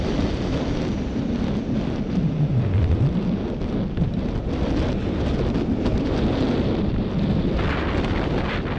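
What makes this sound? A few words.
wind noise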